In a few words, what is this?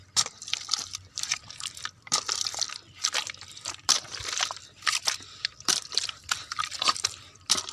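hoe digging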